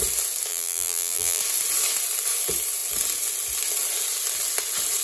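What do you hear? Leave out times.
Onion, garlic and scrambled egg sizzling in the hot inner pot of an electric pressure cooker, stirred with a spatula, with small scrapes and knocks of the spatula against the pot over a steady hiss.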